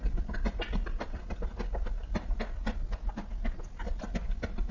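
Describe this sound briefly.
Close-miked eating of a coated ice-cream bar: a steady run of small crackles and wet mouth clicks.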